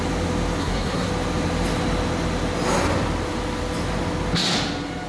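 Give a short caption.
TRUMPF TRUMATIC L 2530 Plus laser cutting machine running with a steady hum.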